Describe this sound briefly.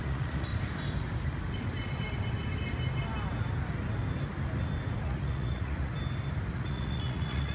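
Steady low rumble of road and wind noise from riding through town traffic.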